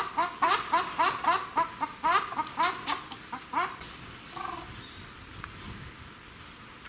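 A waterfowl calling in a quick run of short calls, about four a second, for some four seconds, then one fainter call.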